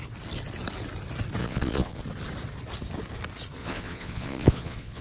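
Large loofah leaves and vines rustling and brushing close against the phone's microphone as a hand pushes through them, with small crackles throughout and one sharp tap about four and a half seconds in.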